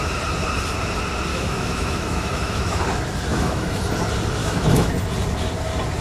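Cabin running sound of a DB Class 422 electric multiple unit: steady wheel-on-rail rumble under the tonal whine of its Bombardier MITRAC IGBT inverter and traction motors. The whine fades about halfway through, with a tone falling in pitch, and a single sharp knock comes about four and a half seconds in.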